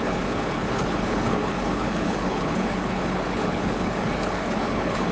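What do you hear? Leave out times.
Laser welding machine running with a steady hiss, broken about half a dozen times by brief dips and sharp metallic clicks.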